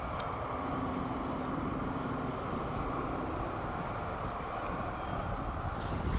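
Steady engine rumble with a low hum that comes and goes, over a constant rushing noise.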